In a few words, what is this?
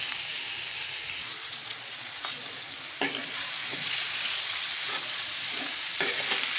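frying food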